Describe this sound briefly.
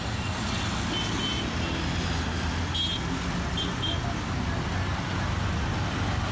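Busy city road traffic: a steady rumble of passing engines and tyres.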